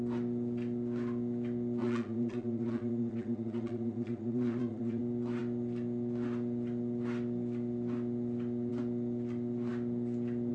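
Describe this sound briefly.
ProForm 745CS treadmill running with a steady motor hum.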